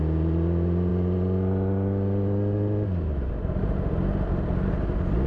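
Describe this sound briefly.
Kawasaki ZX-10R inline-four sportbike engine and exhaust under way.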